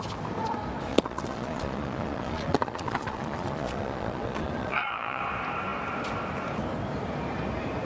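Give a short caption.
Tennis rally.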